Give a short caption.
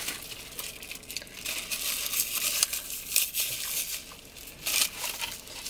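Plastic food packaging and a plastic fork being handled while eating.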